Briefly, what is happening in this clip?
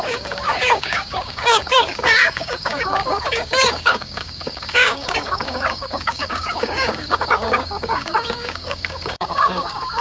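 A flock of hens and roosters clucking as they feed, with many short taps of beaks pecking at feed plates.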